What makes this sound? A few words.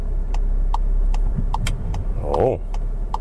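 turn signal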